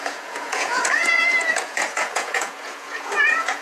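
A cat meows, a rising call about a second in and a short one near the end. Between them, a small pull-tab cat food can is cracked open with a quick run of sharp clicks about two seconds in.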